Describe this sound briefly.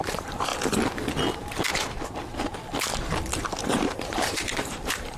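Crisp fried panipuri (fuchka) shells being cracked open and crunched while eating: irregular sharp crackles mixed with chewing.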